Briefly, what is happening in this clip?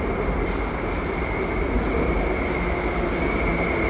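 Seoul Subway Line 2 train pulling into the platform and braking to a stop.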